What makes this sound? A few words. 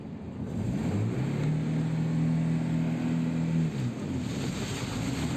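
jet ski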